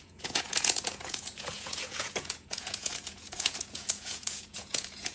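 Crinkling and rustling of sticker sheets and their packaging being handled, with irregular small crackles throughout.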